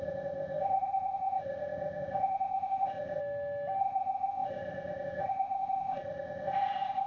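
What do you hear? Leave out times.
Railway level-crossing warning alarm sounding as the crossing closes for an approaching train.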